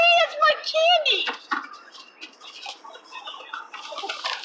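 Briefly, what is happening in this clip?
Short, high, wavering vocal calls come and go.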